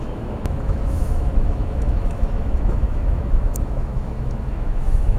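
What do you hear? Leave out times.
Steady low rumble of road traffic on a bridge overhead.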